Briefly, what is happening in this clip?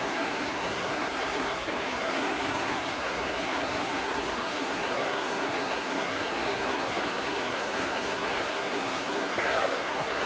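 Shallow river running over rocky riffles: a steady rush of water.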